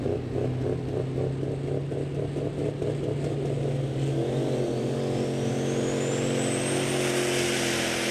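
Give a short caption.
Super stock diesel pulling truck making a pull: the turbocharged diesel engine starts at low revs with a pulsing note.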